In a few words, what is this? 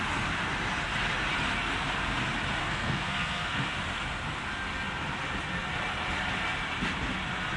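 train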